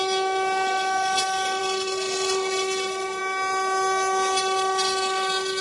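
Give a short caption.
The 800 W spindles of a twin-spindle mini CNC router whine at a steady high pitch while a bit 3D-mills wood. The rasp of the cut rises and falls over the whine.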